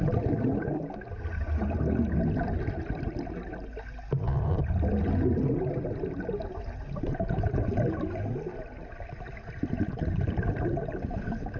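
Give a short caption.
Underwater water noise picked up by the camera.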